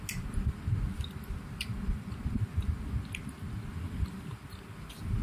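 Close-up chewing of a soft, cheesy sweet-corn and mozzarella snack: irregular soft, wet mouth sounds, with a few light clicks, likely the metal spoon against the foil tray.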